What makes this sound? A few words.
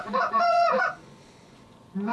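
goose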